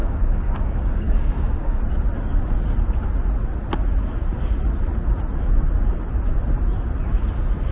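Outdoor street ambience: a steady wash of low background noise with faint, short, high bird chirps now and then, and a single sharp click about three and a half seconds in.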